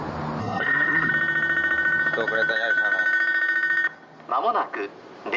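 Electric railway warning bell ringing rapidly for about three seconds and then cutting off suddenly, signalling that a train is approaching.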